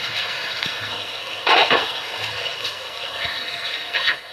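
Onion-tomato curry masala sizzling in a metal kadai while a wooden spatula stirs in the freshly added spice powders, with a loud knock about two seconds in and scraping against the pan near the end.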